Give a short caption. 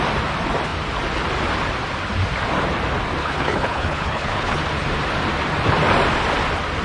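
Water rushing and splashing along a sailboat under way, swelling louder a couple of times, with wind buffeting the microphone.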